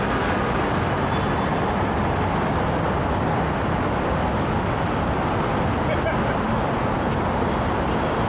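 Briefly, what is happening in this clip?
City street traffic noise at an intersection.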